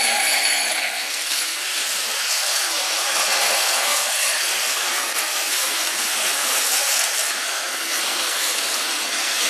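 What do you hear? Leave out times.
Small electric motors of Tyco US1 slot-car trucks buzzing as they run around the plastic track.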